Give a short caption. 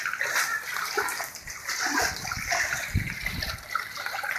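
Floodwater sloshing and splashing irregularly as someone wades through it.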